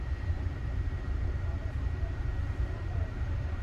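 Interior running noise of a Yongin EverLine light-rail car (Bombardier ART 200, linear-induction-motor driven) moving through a station: a steady low rumble of wheels on rails, with a faint constant high whine.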